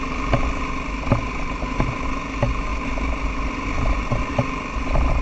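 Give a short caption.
BMW G 310 GS's single-cylinder engine running steadily under way, with scattered knocks and clicks as the bike rides over a rough lane.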